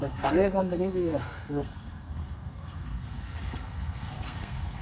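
Crickets chirping in a steady, high-pitched chorus, with a brief human voice calling out near the start.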